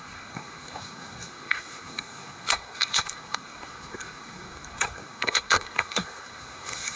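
Two clusters of short, sharp metallic clicks, the first about two and a half seconds in and the second from about four and a half to six seconds in: the bolt of a .25 Benjamin Marauder PCP air rifle being worked to chamber the next pellet between shots.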